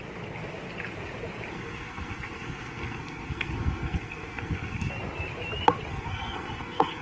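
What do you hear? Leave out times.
Rustling and footsteps through dry leaves and undergrowth.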